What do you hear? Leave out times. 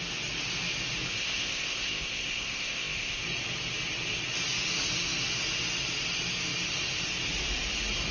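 Iwata airbrush hissing steadily as it sprays paint.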